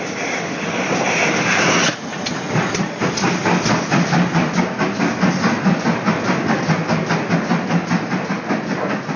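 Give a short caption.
GWR Hall-class steam locomotive 4965.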